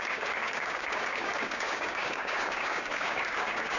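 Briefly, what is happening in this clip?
Audience applauding: many people clapping at once, dense and steady, starting up suddenly.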